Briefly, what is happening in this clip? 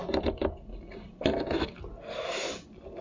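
Close-miked slurping and chewing of instant noodles, repeated strand after strand, with the fork scraping and clinking on the plate.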